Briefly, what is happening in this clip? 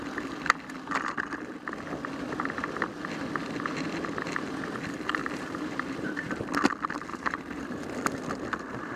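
Mountain bike rolling down a dirt singletrack, picked up by a bike-mounted camera: a steady rumble of knobby tyres on dirt, with the frame and camera mount rattling and sharp knocks over bumps.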